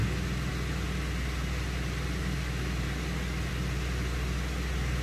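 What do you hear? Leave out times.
Steady low hum of background noise.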